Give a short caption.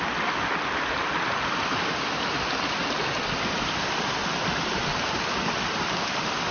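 Mountain stream rushing steadily, with water spilling over a small concrete weir into the pool below.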